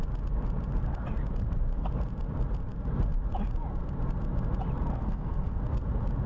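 Steady road and wind noise of a car driving at highway speed, heard from inside the cabin, heavy in the low end.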